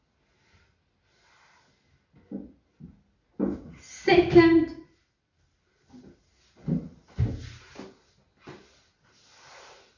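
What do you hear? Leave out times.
Soft knocks and rustles of folded clothes being set down and squared into piles on a wooden wardrobe shelf, with short indistinct voice sounds.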